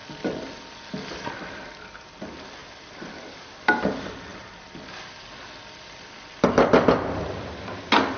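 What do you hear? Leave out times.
A wooden spatula stirring and scraping fried lentil wadiyan, onions and greens in a metal kadai, over a steady low sizzle of frying.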